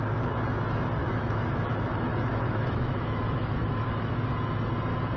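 Steady road and engine noise of a car driving on a motorway, heard from inside the cabin by a dashcam, with a constant low hum and no sudden events.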